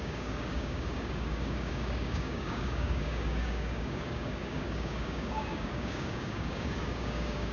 Sound effects > Human sounds and actions
Grocery store #1
A grocery store checkout area.